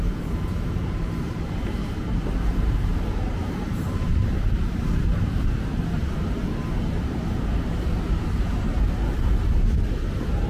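Steady low rumble of city street ambience, with a faint steady hum.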